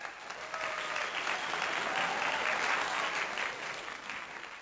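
Applause, a dense patter of many claps, swelling over the first second and fading away near the end.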